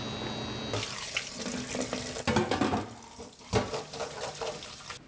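Water running from a kitchen tap onto boiled somen noodles in a stainless mesh colander, splashing as a hand rubs and rinses them. The water cuts off near the end.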